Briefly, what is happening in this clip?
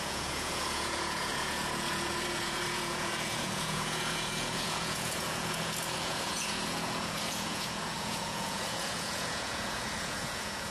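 A motor vehicle's engine hum under outdoor background noise.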